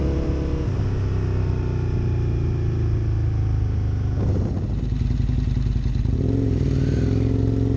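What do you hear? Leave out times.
Aprilia RSV Mille's 998 cc V-twin engine under way, rising in pitch as it accelerates and dropping back at each gear change.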